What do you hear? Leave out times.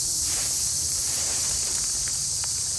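A steady, high-pitched chorus of field insects such as crickets.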